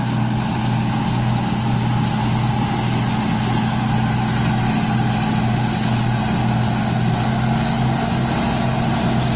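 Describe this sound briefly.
John Deere 4420 combine running steadily while harvesting corn: a constant engine and machinery hum with a strong low tone.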